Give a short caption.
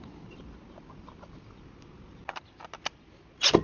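Short bursts of a cordless drill-driver with a hex bit loosening the float bowl bolt of a Honda GX160 carburetor, among small clicks and knocks of carburetor parts being handled over a plastic bowl.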